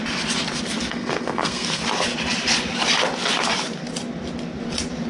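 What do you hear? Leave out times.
Paper sticker sheet rustling and crinkling, with small clicks, as a letter sticker is peeled off it.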